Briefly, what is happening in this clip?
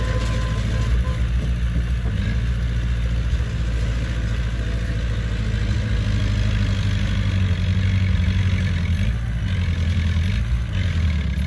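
Heavy diesel engine of earthmoving equipment running steadily.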